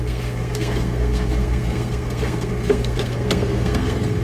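Paper towel rubbing and wiping over a plastic stormtrooper armor piece, a soft scratchy scrubbing as excess weathering wash is wiped off around the seams, with a few light clicks from the plastic being handled. A steady low hum runs underneath.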